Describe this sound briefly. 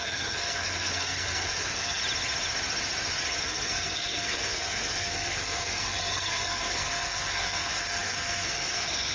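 Summer insect chorus.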